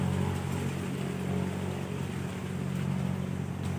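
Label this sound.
engine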